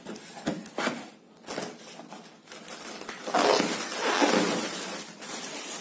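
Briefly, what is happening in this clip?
A cardboard shipping box is opened by hand: packing tape pulled off, flaps pushed back, and plastic bags and bubble wrap handled, rustling and crinkling.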